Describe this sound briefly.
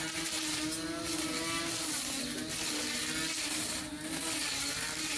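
Cordless battery-powered electric grass trimmer switched on and running, its motor whine wavering down and back up as the spinning blade cuts through tall grass and weeds, over a hiss of grass being slashed.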